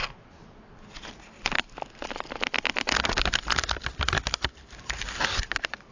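Clear plastic snack pouch of dried capelin crinkling and crackling as hands handle it: one crackle near the start, then a dense run of sharp crinkles from about one and a half seconds in that stops shortly before the end.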